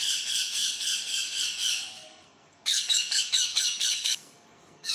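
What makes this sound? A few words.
parakeet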